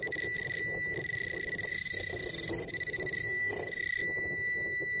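Metal-detecting pinpointer probe sounding a steady, high-pitched alarm tone while it is held in the dug hole, a sign that it is picking up a metal target in the soil.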